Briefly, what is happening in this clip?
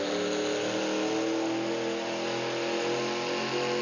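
V-8 engine of an antique Farmall pulling tractor, running at full throttle under the load of a weight-transfer sled. The engine note holds steady.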